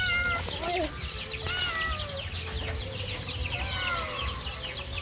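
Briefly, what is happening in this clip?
A kitten meowing repeatedly, about eight meows, each falling in pitch.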